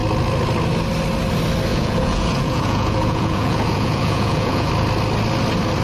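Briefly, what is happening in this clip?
JCB 3DX backhoe loader's diesel engine running steadily.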